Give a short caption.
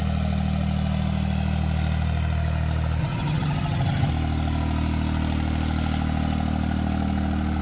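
Farm tractor's diesel engine running steadily at constant speed as the tractor circles.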